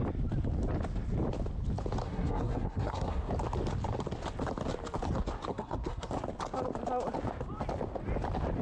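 Horses' hooves on a dirt track: a continuous, irregular patter of hoofbeats from the ridden grey horse and the horse just ahead, with a low rumble of movement and wind underneath.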